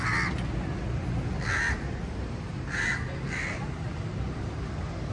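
A crow cawing four short times, the last two close together, over a steady low rumble of street traffic.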